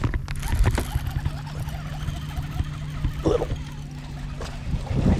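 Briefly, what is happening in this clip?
Low steady hum of a bass boat's motor, stepping in pitch a couple of times, with scattered knocks and clicks on the boat.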